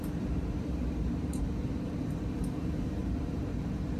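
Steady low background hum, with a few faint, short high ticks.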